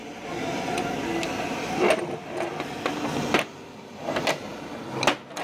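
A few sharp knocks and clicks of metal engine parts, pistons on connecting rods, being handled and set down on a steel workbench, over steady shop background noise.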